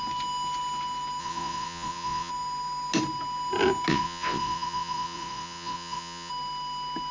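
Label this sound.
test tone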